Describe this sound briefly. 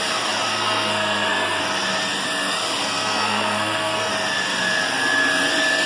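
Shark upright vacuum cleaner running steadily, its motor droning with a constant whine while it is pushed over carpet.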